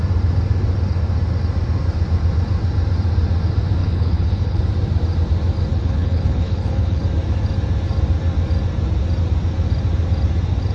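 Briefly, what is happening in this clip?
Diesel engines of Amtrak ALC42 Charger locomotives, Cummins QSK95 V16 units, running with a steady low hum as the train creeps forward at low power.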